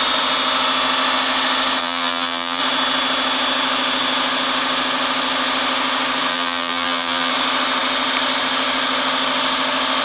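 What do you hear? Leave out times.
Hydraulic pump of a semi-automatic rubber vulcanizing press running with a steady hum and a constant low tone while the press closes its platens.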